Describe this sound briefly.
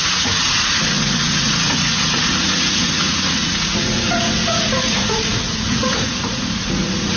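Sliced pork liver with onions and garlic sizzling in hot oil in a frying pan, stirred and scraped around with a wooden spatula.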